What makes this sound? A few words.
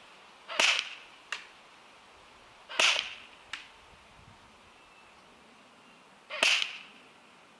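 airsoft rifle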